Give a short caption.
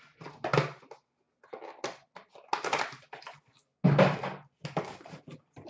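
Hands handling trading-card boxes and packaging on a glass counter: an irregular run of rustles, scrapes and knocks.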